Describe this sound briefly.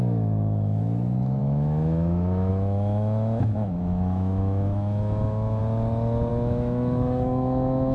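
Yamaha MT-09 inline-three engine heard from the rider's seat over wind rush.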